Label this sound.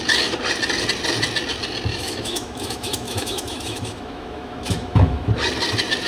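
toy car motor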